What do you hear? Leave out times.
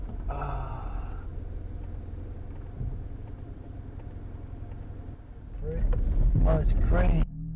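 Steady low rumble of a car's engine and cabin noise.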